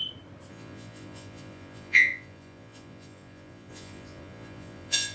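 Three short ringing clinks of a utensil against a ceramic bowl while croquettes are dipped in egg and bread crumbs, the middle one loudest, over a faint steady room hum.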